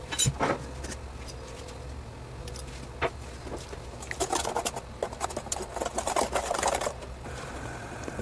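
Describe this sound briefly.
A spoon stirring thick ground coconut-and-spice paste in a stainless steel pan.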